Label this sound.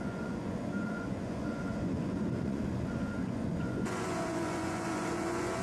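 vehicle alarm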